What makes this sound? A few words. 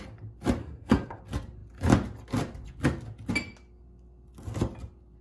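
knife chopping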